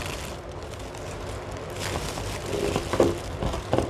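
Scissors cutting through a thin plastic shopping bag, the plastic crinkling and rustling as it is handled, with a few faint snips in the second half.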